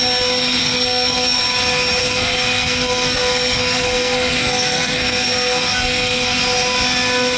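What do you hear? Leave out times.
CNC router spindle running at a steady high speed as a small bit carves a relief design into a solid wood panel: a constant whine made of several fixed tones over the hiss of the cut.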